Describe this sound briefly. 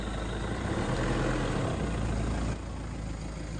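An engine running steadily.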